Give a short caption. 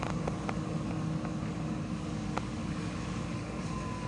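JCB 3DX backhoe loader's diesel engine running steadily under load as the backhoe digs and swings soil into a dump truck, its pitch rising and falling a little with the hydraulic work.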